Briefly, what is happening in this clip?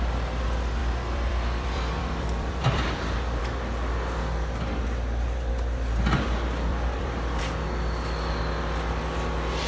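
A motor engine running steadily, with a low, even drone.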